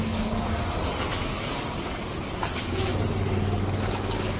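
Floodwater being scooped and flung out of a doorway with a plastic dustpan, splashing a few times in quick succession, over the steady hum of a motor vehicle engine that grows louder about three seconds in.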